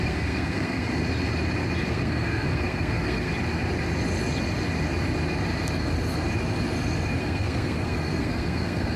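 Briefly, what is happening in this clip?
Steady low rumble with two faint, steady high-pitched tones over it, unchanging throughout.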